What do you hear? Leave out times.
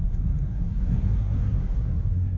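Steady road traffic: a continuous low rumble of cars passing on a busy highway close by.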